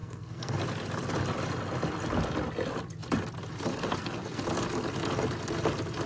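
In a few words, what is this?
pouring liquid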